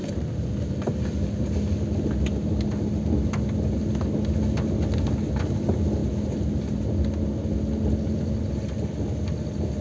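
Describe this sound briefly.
Car driving on a wet road, heard from inside the cabin: steady engine and tyre rumble with a constant low hum, and scattered light ticks.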